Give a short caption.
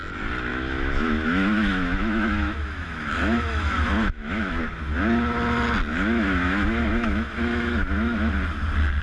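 250cc motocross bike engine at race pace, its pitch climbing and dropping again and again as the throttle is opened and shut through turns and jumps.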